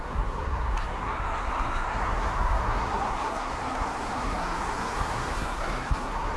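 Road traffic noise: a steady hiss from passing cars that swells a little midway, over an uneven low rumble.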